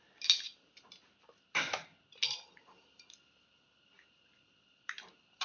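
About five sharp clinks and knocks of hard tools being handled, spread out over a few seconds, over a faint steady high whine.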